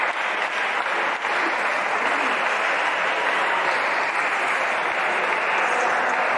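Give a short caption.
Steady, dense applause-like din of a busy table tennis hall, with faint clicks running through it and no pauses.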